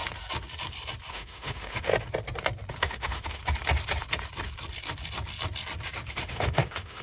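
Kitchen knife sawing through a crisp quesadilla on a paper plate: irregular scraping strokes of the blade through the tortilla and against the plate.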